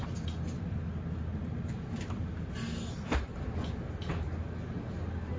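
Mercedes-Benz Citaro city bus running: a steady low rumble with scattered knocks and rattles, the sharpest about three seconds in. A short beep-like tone sounds near the end.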